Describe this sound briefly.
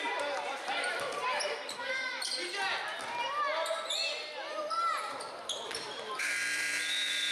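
Basketball bouncing on a hardwood gym floor amid the chatter and shouts of spectators in a large echoing gym.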